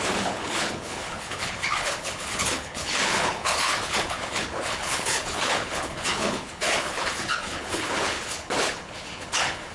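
Nylon fabric rustling and scraping in irregular bursts as stiff foam seat cushions are worked into a float tube's seat pocket.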